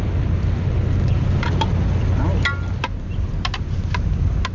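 Light clinks and knocks of a glass pot lid and a plastic bowl against a metal cooking pot as leaves are tipped in, about a dozen short ticks, some with a brief ring. Under them runs a steady low rumble.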